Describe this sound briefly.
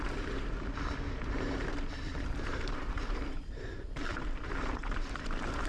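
Mountain bike rolling fast down a dirt singletrack: steady tyre and rolling noise with frequent knocks and rattles as the bike goes over bumps.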